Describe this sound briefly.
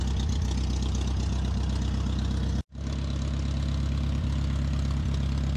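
The four-cylinder gas-start diesel engine of an International Harvester TD-9 crawler runs steadily on gasoline with the choke off, warming up before the switch-over to diesel.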